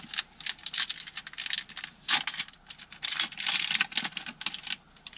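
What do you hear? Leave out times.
Pokémon booster pack's foil wrapper crinkling and tearing as it is opened by hand.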